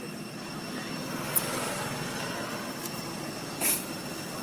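Steady outdoor background rumble with a faint, steady high whine over it, a single sharp click about one and a half seconds in, and a short hissing rustle near the end.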